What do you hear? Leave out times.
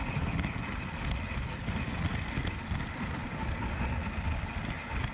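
Lionel Standard Gauge model train heard from on board as it runs along metal track: a steady rumbling clatter of wheels and motor.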